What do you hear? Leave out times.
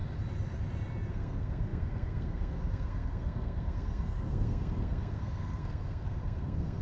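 Train running past a trackside camera.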